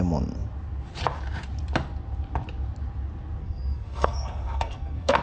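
Kitchen knife chopping on a cutting board: about six sharp, irregularly spaced knocks, over a steady low hum.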